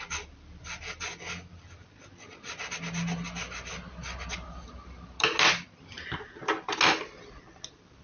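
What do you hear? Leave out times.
Derwent pastel pencil scratching over Clairefontaine Pastelmat paper in faint bursts of short shading strokes.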